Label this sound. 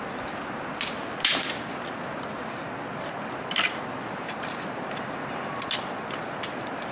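stick breaking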